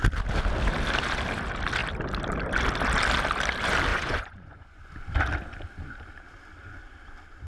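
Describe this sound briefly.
Whitewater rapid rushing and crashing right at the microphone.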